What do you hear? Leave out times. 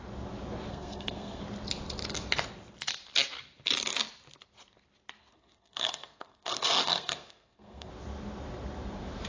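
A plastic mascarpone cheese tub being opened by hand: the lid is prised off and the seal peeled away, heard as a series of short crackles, snaps and tearing sounds.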